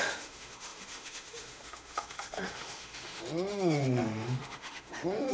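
Toothbrushes scrubbing teeth, loudest just after the start. A wordless voice, drawn out and rising then falling, comes about three and a half seconds in, and a shorter one comes near the end.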